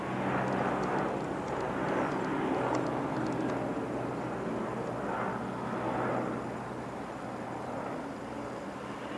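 Light single-rotor helicopter flying overhead: steady rotor and turbine noise over a low hum, with slow swells, growing fainter from about six and a half seconds in as it moves away.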